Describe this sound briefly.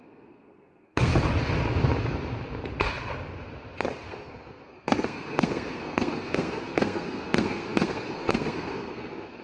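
Aerial fireworks display.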